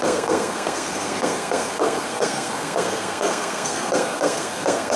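Felt-tip marker writing on a whiteboard: faint, short squeaky strokes about three a second as letters are drawn.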